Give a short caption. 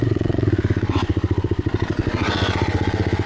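Enduro dirt bike engine running.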